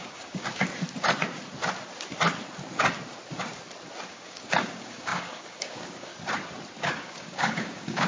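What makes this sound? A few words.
horse hooves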